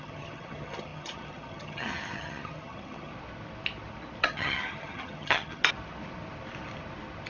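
Chopsticks clinking and tapping against bowls and dishes during a meal, with a few sharp clicks between about four and six seconds in.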